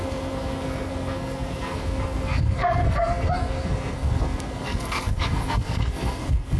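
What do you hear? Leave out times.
Dog barking in several runs of short, repeated barks spread through, with pauses between the runs.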